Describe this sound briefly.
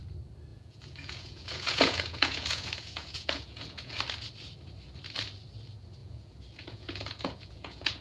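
Hands crushing and crumbling molded blocks of dry, gritty powder in a plastic bucket. The blocks break with irregular, crisp crunches, and gritty crumbling and rubbing fills the gaps as the pieces are pressed and mixed.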